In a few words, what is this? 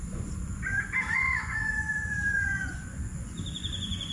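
rooster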